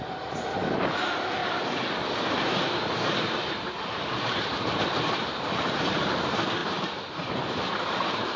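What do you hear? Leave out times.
Two trains passing each other at speed on adjacent tracks: a steady, loud roar of wheels and rushing air with clattering wheels on rail, heard from the open door of a moving passenger train.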